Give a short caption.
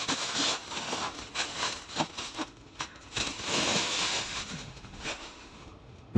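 Tap water running and splashing into a stainless steel sink as a bunch of leafy greens is rinsed under it, with crackly splashes and rustling of the wet leaves.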